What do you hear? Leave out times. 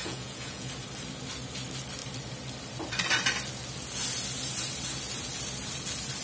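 Raw ground-beef patties sizzling in hot vegetable oil in a cast-iron skillet as they are laid in one after another and pressed down to sear over medium-high heat.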